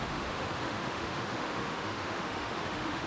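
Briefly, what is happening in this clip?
Mountain stream rushing over a small cascade between boulders: a steady, even rush of water with no breaks.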